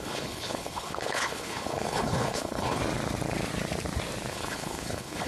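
Siamese kitten purring faintly while being stroked, the purr strongest in the middle, with a couple of light clicks about a second in.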